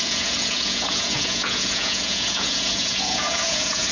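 Butter and olive oil sizzling steadily in a skillet, with a few light clicks. About three and a half seconds in the sizzle grows brighter and louder as chopped shallots are scraped into the hot fat.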